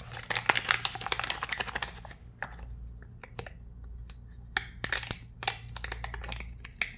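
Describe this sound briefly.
Kinder Joy egg's plastic wrapper being torn and crinkled by hand, in long crinkling stretches broken by sharp crackles.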